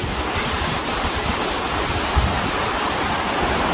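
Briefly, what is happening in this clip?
Small waterfall spilling over stepped sandstone ledges: a steady rush of falling water. Wind buffets the microphone now and then.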